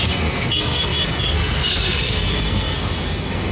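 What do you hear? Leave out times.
Road traffic passing: a steady rumble of motorcycles and cars.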